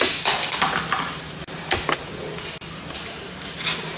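Small knife-and-chilli handling sounds while green chillies are slit: a few sharp clicks and taps, the loudest near the start and about two seconds in, with faint rustling near the end.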